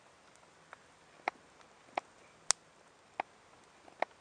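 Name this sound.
knife carving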